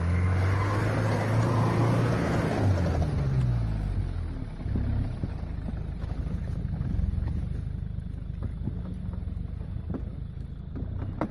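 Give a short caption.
Mitsubishi Pajero off-road 4x4 engine revving hard on a snowy climb, its tyres spinning and churning snow.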